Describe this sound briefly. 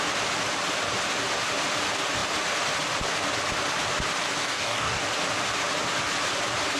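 Waterfall in low flow, thin streams of water falling down a rock face into a plunge pool, with a steady, even rush of water.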